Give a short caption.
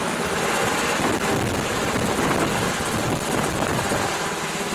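UH-60L Black Hawk helicopter hovering low over the water, its main rotor running loud and continuous, with the hiss of rotor downwash driving spray off the water around the dipped Bambi Bucket.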